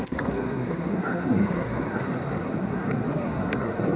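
Steady low background room noise with no distinct event, briefly dipping about a third of a second in.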